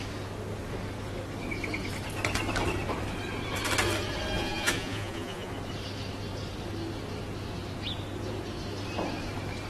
Corniglia, hostel - thin air
crisp morning ambience over the Corniglia village. church bells have almost all the air molecules for themselves. flocks of pigeons racing over the building. bird calls loop and swirl. first delivery truck departs.
Corniglia, La Spezia, Italy